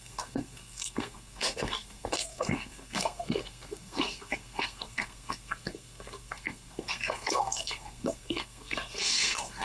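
Close-miked chewing of a mouthful of taco: irregular crunches and wet mouth clicks, with a short breathy hiss about two-thirds of the way in.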